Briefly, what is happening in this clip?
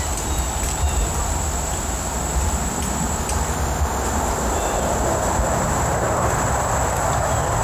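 Insects buzzing in the woods, a steady high-pitched drone.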